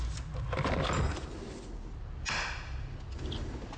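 Work noise in a car's engine bay: a heavy, muffled knock about a second in, then a single sharp click halfway through, over a steady low hum.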